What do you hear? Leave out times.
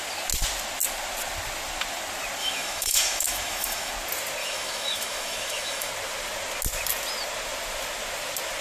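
Hatchet chopping a tree branch.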